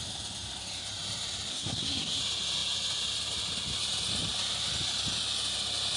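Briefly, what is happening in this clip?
Fiat 480 tractor's three-cylinder diesel engine working under load while its mounted reaper cuts through standing maize stalks, a steady mechanical din with a high-pitched whir over it and scattered low thumps.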